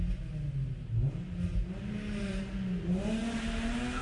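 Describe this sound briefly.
Acura TL's J-series V6 revving under hard acceleration.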